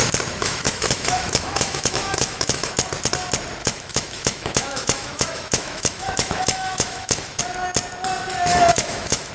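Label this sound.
paintball marker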